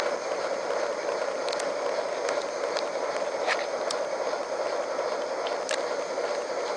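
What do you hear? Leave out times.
Steady running noise of a slowly moving train heard from inside the carriage, with a few scattered sharp clicks.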